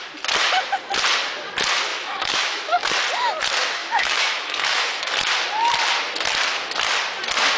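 Audience clapping in unison to a steady beat, about three claps every two seconds, with a few faint shouts from the crowd.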